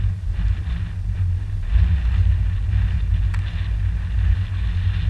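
Wind buffeting the microphone: a steady low rumble that swells and dips with the gusts of a 15 to 18 knot breeze.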